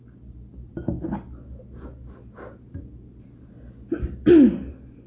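A woman coughing while eating, briefly about half a second in and much harder near the end, with faint eating sounds between.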